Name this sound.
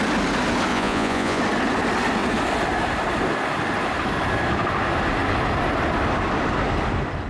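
train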